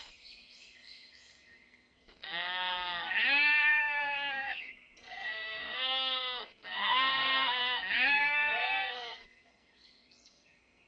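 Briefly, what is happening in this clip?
Sheep or goats bleating: about six long, wavering bleats in two groups of three, the loudest sound here.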